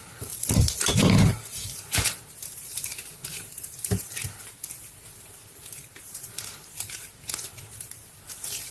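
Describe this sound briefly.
Plastic slime cup being handled and opened: scattered clicks and crinkling of the plastic lid and container.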